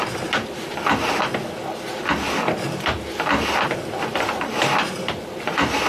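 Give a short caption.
Sewer-camera push cable being hauled back out of the drain line by hand: irregular rubbing, sliding and clicking as the rod runs back through the cleanout.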